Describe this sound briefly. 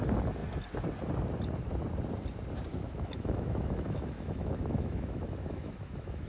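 City street traffic at a tram crossing: the fluctuating noise of cars, motor scooters and trams passing.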